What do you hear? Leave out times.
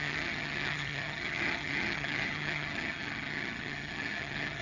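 ATV engine running as the quad is ridden over a rough trail, its pitch rising and falling with the throttle. Two sharp knocks come late on.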